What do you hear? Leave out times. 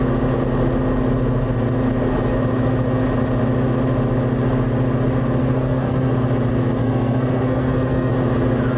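Diamond DA40 single-engine piston airplane's engine and propeller running at takeoff power, heard from inside the cockpit: a loud, steady drone at one unchanging pitch through the takeoff roll and climb-out of a touch and go.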